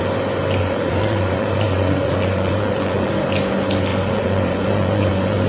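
Soft, scattered clicks and smacks of eating by hand, fingers picking fish off a plate and chewing, over a steady low hum.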